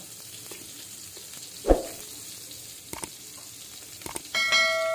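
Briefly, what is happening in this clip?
Minced-meat and zucchini cutlets sizzling as they fry.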